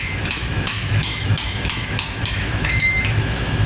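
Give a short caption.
Hand hammer striking a Muller Swedish carpenter broad-axe blank held in tongs on an anvil.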